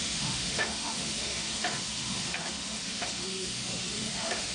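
Pork belly sizzling steadily on a hot griddle, with several sharp metallic clicks from kitchen scissors and tongs as a mushroom is cut over the grill.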